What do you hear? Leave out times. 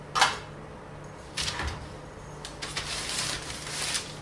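Drawing tools worked on a large sheet of paper on a tabletop: compass and pencil scratching, paper shifting, and a long steel ruler picked up and laid down. The handling makes an irregular string of clicks and taps.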